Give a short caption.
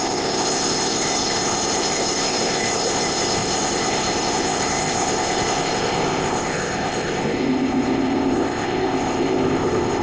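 Large engine lathe turning a ship engine's chrome cylinder liner, the cutting tool on the metal giving a steady metallic machining noise with several steady high tones.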